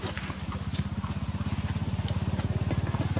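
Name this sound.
motorcycle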